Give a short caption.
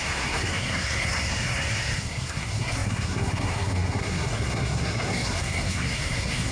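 Masala-coated fish pieces shallow-frying in oil on a large flat tawa, sizzling steadily.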